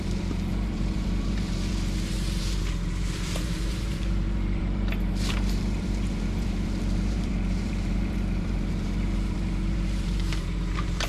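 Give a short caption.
Bobcat E10 mini excavator's diesel engine running steadily under digging load, with scattered knocks and scrapes as the bucket cuts into soil and roots.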